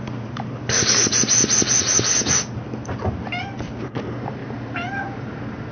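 A strip of duct tape pulled off the roll in one stuttering rip lasting under two seconds, the loudest sound, followed by a cat meowing twice in short calls.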